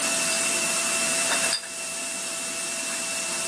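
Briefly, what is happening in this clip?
CNC milling machine with its spindle running at speed, a steady high whine while an end mill cuts a metal block.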